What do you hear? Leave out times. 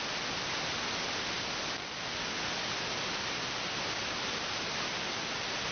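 Steady static hiss from an AM aircraft-band receiver (SDRplay RSP1 software-defined radio tuned to 125.575 MHz), with no transmission on the frequency.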